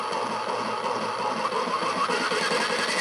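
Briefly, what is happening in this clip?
Makita GRJ02 40V XGT brushless reciprocating saw running with no load, the blade stroking in the air. It grows gradually louder as the variable-speed trigger is squeezed further.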